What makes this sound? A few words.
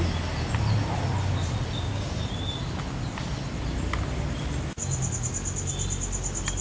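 insect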